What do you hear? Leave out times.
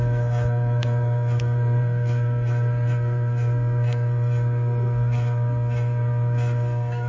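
Corded electric hair clipper buzzing steadily as it cuts hair, with a few light clicks and small knocks.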